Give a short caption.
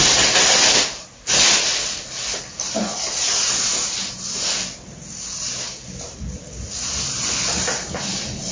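Paint being worked onto a ceiling: an irregular run of rubbing, hissing strokes, with a few knocks among them.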